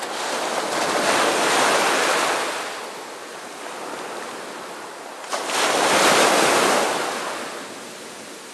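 Sea waves washing in twice, each surge of surf swelling up and fading away over about two seconds, the second one arriving more suddenly.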